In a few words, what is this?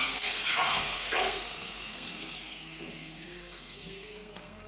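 hiss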